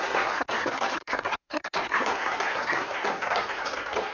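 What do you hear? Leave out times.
Audience applauding.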